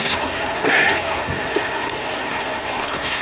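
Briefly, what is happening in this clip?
A twisted spiral wire scraping back and forth inside the tubes of a car heater core, loosening the dirt clogging them.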